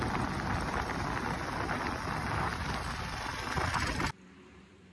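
Wind rushing and buffeting over the microphone of a Royal Enfield Bullet motorcycle at road speed, with the single-cylinder engine running underneath. The noise cuts off abruptly about four and a half seconds in, leaving a quiet low hum.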